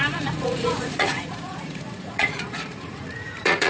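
Metal spatula scraping and knocking on a flat round metal griddle, a few sharp strokes with the loudest pair near the end, over a light sizzle of frying noodles.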